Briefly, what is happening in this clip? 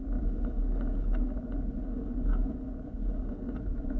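Bicycle climbing a steep, rough tarmac lane: a steady low rumble of tyres on the road surface, with wind on the microphone.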